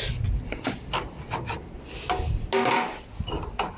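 Rubbing and scraping with scattered clicks and knocks, the loudest about three seconds in, as a hand takes hold of a rusty radiator cap.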